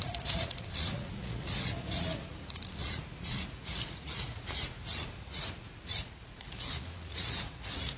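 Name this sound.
spray can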